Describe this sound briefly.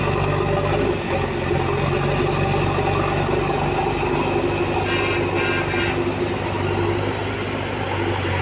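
JCB 3DX backhoe loader's diesel engine working under load as the front loader bucket pushes into a pile of soil.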